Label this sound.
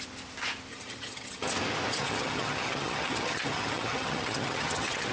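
plastic cup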